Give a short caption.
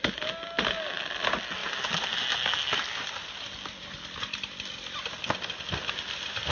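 Chainsaw running steadily while cutting brush, with many sharp snaps and cracks over it.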